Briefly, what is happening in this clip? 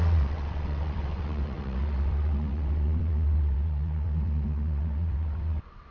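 Deutsche Bahn ICE high-speed train running past the platform.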